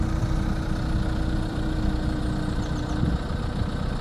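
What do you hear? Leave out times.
Car engine and road noise while driving.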